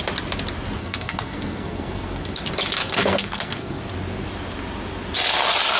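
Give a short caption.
A car tyre rolling slowly over small objects and crushing them.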